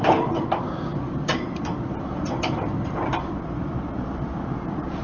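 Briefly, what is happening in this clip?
Long metal barbecue tongs clicking and clinking against the stainless-steel grate of a Moesta Sheriff pellet smoker as racks of ribs are set down.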